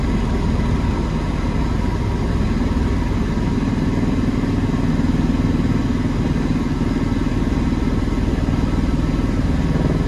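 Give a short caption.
Tour helicopter in flight heard from inside the cabin: a loud, steady drone of engine and rotor with a steady hum running through it.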